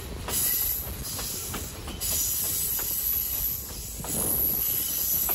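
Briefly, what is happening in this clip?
Essex Steam Train passenger coaches rolling along the track: a steady heavy rumble with the wheels clicking over rail joints.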